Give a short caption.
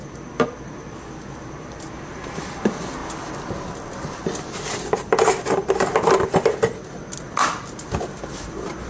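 Hands rubbing seasoning into raw round steaks in a metal colander: scattered sharp clicks and knocks of fingers and bangles against the metal.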